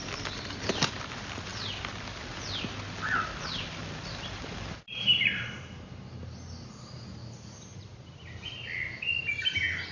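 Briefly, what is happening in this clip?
Birds chirping outdoors.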